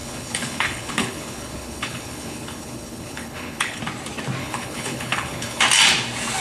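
Plastic belt buckle and toothed drive belt being pushed and slid through a curtain track: scattered light clicks and scrapes, with a louder scraping rush about five and a half seconds in and softer sliding after it.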